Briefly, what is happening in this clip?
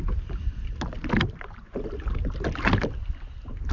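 Water slapping irregularly against a jet ski's hull, with wind rumbling on the microphone.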